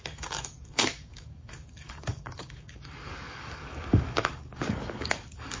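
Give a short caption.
A blunt-wrap pouch being torn open and handled: a run of faint crinkles and crackles.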